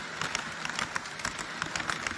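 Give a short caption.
HO scale model trains running close past on sectional track, an E5 Shinkansen model and a tank-car freight train.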